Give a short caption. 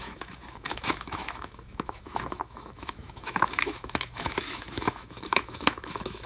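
Foil-lined freeze-dried meal pouch crinkling and crackling in the hands as its zip-lock top is pressed shut, a run of irregular crackles.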